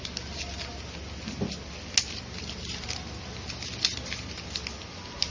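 Sheet of paper crinkling and rustling as it is folded and creased by hand, with scattered small crackles and a few sharper ticks, over a steady low hum.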